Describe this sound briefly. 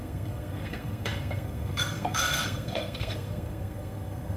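A metal spoon clinking and scraping against a bowl and a tin can while jelly cubes and fruit are spooned out: a scatter of light, irregular clinks.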